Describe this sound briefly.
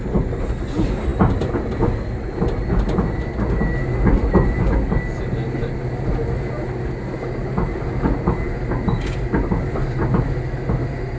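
Electric rack railcar of the Gornergratbahn running on its Abt rack line, heard from inside the cab.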